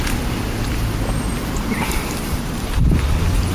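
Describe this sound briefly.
Footsteps on pavement and rustling of a handheld camera as the operator walks, over a low steady hum.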